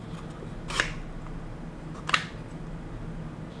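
Two short clicks from the wooden slats of a puzzle box being pushed and shifted by hand, about a second in and again just over a second later, over faint room tone.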